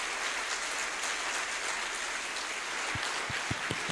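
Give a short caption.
An audience applauding steadily after a lecture ends.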